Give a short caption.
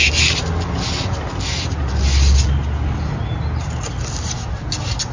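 Repeated short scratching strokes of a steel wire brush scrubbing a spark plug clean, with a few sharp clicks.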